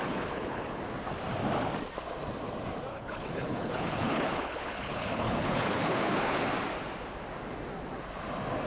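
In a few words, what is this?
ocean waves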